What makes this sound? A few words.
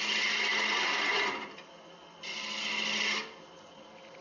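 wood lathe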